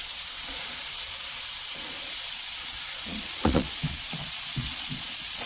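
Sirloin steak sizzling steadily in butter in a frying pan, with a few light knocks about three to three and a half seconds in.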